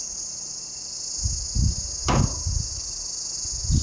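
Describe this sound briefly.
Steady high-pitched insect chorus.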